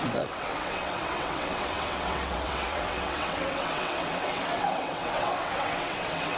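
A steady rushing of air from a workshop machine running continuously, with a low hum under it.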